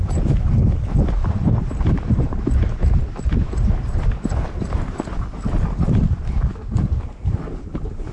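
Hoofbeats of a ridden horse walking on sandy dirt, a run of soft, irregular thuds.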